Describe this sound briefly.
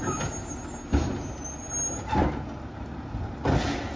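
Split-body automated side-loader garbage truck working at the curb: its diesel engine runs steadily while the hydraulic arm lifts and empties a trash cart.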